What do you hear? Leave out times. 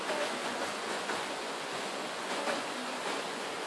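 Bigăr waterfall: many thin streams of water falling from a moss-covered rock dome into a fast-flowing river, a steady rushing splash with small spatters through it.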